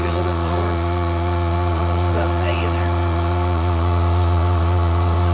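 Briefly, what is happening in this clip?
A loud, steady low hum with a stack of steady higher tones above it, unchanging throughout, like a machine or electrical hum.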